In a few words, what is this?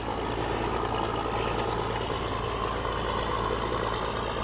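engine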